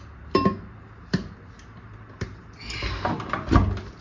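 Light clicks and knocks of the plastic lid and glass jug of a new Russell Hobbs blender being handled, three separate ones in the first couple of seconds. Then a busier stretch of rustling and knocking as the lid is fitted onto the jug, ending in the loudest knock just before the end.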